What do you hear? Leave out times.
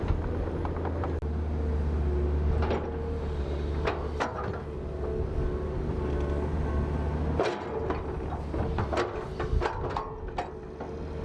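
Large crawler bulldozer's diesel engine running under load, with frequent irregular sharp clanks and knocks.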